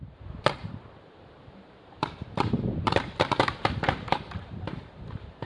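Paintball markers firing: a single pop about half a second in, then a rapid string of pops through the second half.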